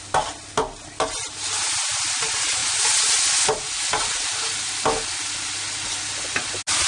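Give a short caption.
Metal spatula scraping and knocking against a steel paella pan as a tomato-and-onion sofrito fries in olive oil.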